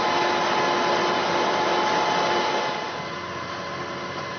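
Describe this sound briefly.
Tractor engine and trailed four-row AVR Apache potato harvester running steadily while lifting potatoes, its elevators and webs adding a constant mechanical clatter. The mix of engine and machinery changes abruptly several times.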